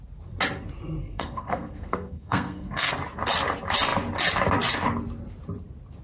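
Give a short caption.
Hand ratchet clicking in short runs as a small bolt is tightened down into a chrome instrument housing, with scattered metallic clinks from handling the tool and parts.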